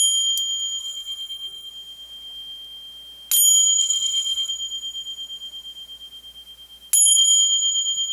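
A high bell-like ding struck three times, about three and a half seconds apart, each ringing on one pitch and fading slowly.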